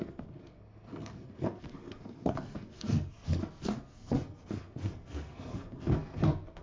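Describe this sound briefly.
Cardboard shipping box being opened by hand: cardboard scraping and rubbing, with irregular knocks and rustles as the flaps are pulled open and the inner box is lifted out.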